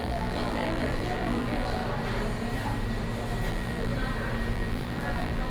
Ln., Sec., Xinyi Rd., Taipei City - In the restaurant
In the restaurant, air conditioning noise